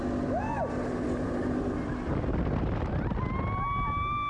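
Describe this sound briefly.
Wind rushing over the microphone and a steady hum aboard a Mondial Turbine fairground ride in motion, with riders' high cries.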